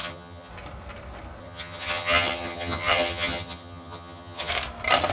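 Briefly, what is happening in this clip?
.223 brass cases clinking and rattling against each other and the 3D-printed plastic as the electric case feeder's rotating plate carries them round, in irregular clusters of metallic clinks.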